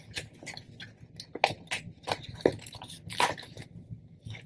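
Tape being peeled off sublimation paper and the paper crinkling and rustling in the hands: a run of small, irregular crackles and ticks.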